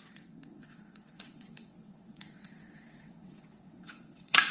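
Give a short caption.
Sticky tape pulled off a roll and pressed around a rolled-paper tube: several short rips.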